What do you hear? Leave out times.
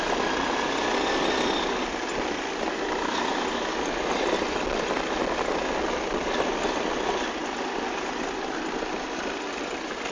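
Linhai ATV single-cylinder engines running on the move, heard from the seat of one of the quads. The engine pitch rises and falls as they speed up and ease off.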